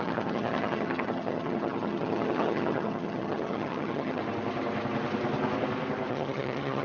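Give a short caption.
Helicopter flying past.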